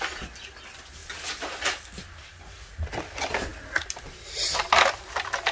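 Plastic blister packs and card-backed die-cast cars rustling and clicking as they are pulled from a cardboard case and handled, with a short cooing sound near the end.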